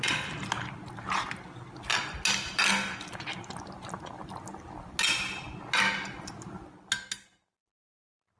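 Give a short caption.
A metal spoon stirs and scrapes through wet chicken and potato curry in an iron kadai, with irregular clinks against the pan.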